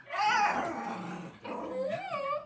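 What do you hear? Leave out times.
Small dogs barking, growling and whining excitedly at dogs on a television screen, in a long run of wavering calls broken by short pauses.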